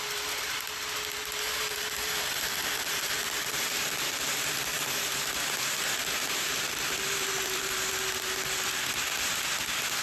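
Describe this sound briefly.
KATO E235 series 1000 N-gauge model train running past: a steady fine rattle of small wheels over the rails with many tiny clicks.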